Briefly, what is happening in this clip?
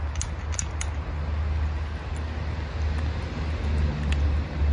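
Cats and kittens crunching dry kibble.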